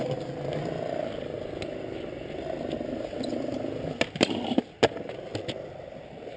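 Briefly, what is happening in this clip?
Skateboard wheels rolling over concrete, the rumble swelling and fading as the boards speed up and slow down, with several sharp clacks of boards hitting the ground.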